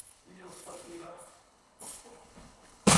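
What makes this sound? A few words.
breakfall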